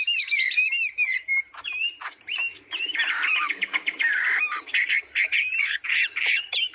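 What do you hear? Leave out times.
Several songbirds singing and chirping at once: a dense, continuous chorus of overlapping twitters and whistled phrases.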